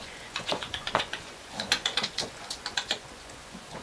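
Pomeranian puppy's claws clicking on a laminate floor as it trots about: irregular runs of quick, sharp taps.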